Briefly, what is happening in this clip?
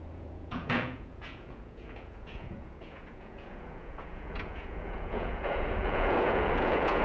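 Handling noise on the built-in microphone of cheap plastic spy-camera glasses.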